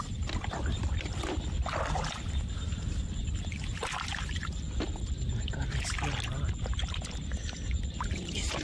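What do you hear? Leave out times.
Hands digging in wet mud under shallow water for clams: irregular splashing, sloshing and squelching, many short strokes, over a steady low rumble.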